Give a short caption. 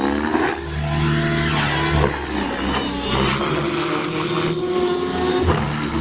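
Radio-controlled helicopter in aerobatic flight: its motor and rotor blades run continuously, their pitch rising and falling over and over as it maneuvers, with a high whine running under it.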